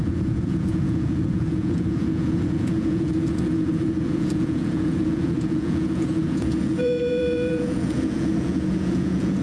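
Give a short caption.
Steady cabin noise inside a Boeing 787-9 taxiing, its engines running at low power with a constant hum.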